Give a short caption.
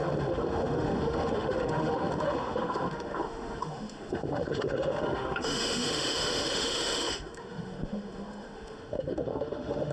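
Scuba diver breathing through a regulator underwater.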